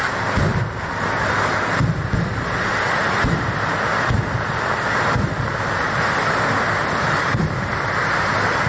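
Fireworks going off: a rapid series of low booms and bangs over a dense, continuous crackling hiss.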